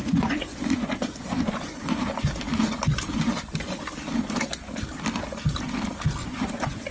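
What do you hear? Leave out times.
Horse munching grain from a feed bucket right at the microphone: rhythmic crunching chews with scattered clicks and rustles as its muzzle works in the feed.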